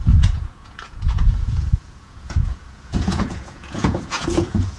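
Packaging and cardboard being handled: scattered rustling with a few small clicks and knocks as parts are handled and the hand reaches into a cardboard box.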